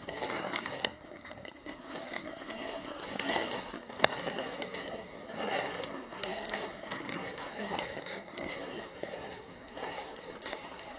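Model railway goods wagons rolling along the track, heard from a camera riding on the train: a steady rumble with scattered sharp clicks as the wheels run over rail joints and pointwork.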